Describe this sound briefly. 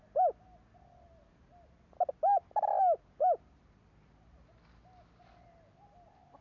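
Spotted dove singing.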